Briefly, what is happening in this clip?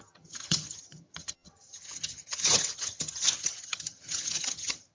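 Crinkling and tearing of a chocolate bar wrapper being handled and opened, in irregular bursts with short pauses between them.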